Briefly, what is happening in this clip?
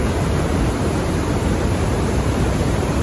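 Pykara Falls: a wide waterfall of white water cascading over rock ledges, rushing steadily and evenly.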